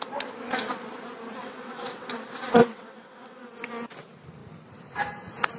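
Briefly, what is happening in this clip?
Carniolan honeybees humming steadily over an open hive, with sharp clicks and knocks of wooden frames and a hive tool being handled.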